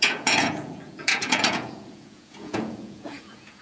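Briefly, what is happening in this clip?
Knocks, thuds and clanks from the sheet-metal drum housing of a stopped rice threshing machine as it is handled and climbed on, coming in scattered clusters with quiet gaps between them.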